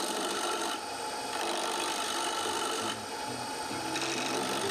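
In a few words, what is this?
wood lathe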